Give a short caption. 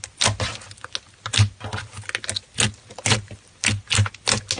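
Hands squeezing and kneading fluffy slime, giving a fast, irregular run of sharp clicks and pops as pockets of air are pressed out of it.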